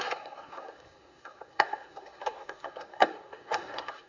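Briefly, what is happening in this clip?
Irregular clicks and light taps of overcasting presser foot M being handled and snapped onto the foot holder of a Janome DC4030 sewing machine.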